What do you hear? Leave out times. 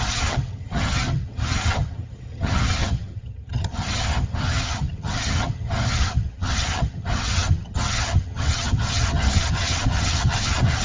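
Ford Ranger cylinder head slid back and forth on wet 220-grit wet-or-dry sandpaper laid on a sheet of glass.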